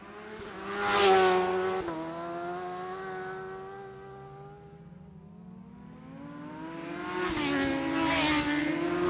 Scarborough, UK - motorcycle road racing 2012 ...
750cc+ practice ... Ian Watson Spring Cup ... Olivers Mount ... Scarborough ... binaural dummy head ... grey breezy day ...
15 April